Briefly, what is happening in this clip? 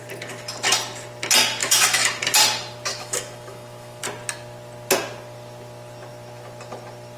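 Small hand clamps being set and pieces of bandsaw blade handled on a steel table.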